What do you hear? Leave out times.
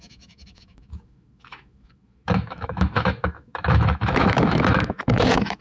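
Highlighter marker rubbed back and forth on paper to color in a shape, a series of faint squeaky strokes.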